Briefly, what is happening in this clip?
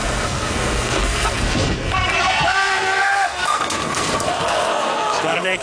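Bowling-alley arena ambience from a television broadcast: crowd murmur and indistinct voices, with abrupt changes where the footage cuts between clips.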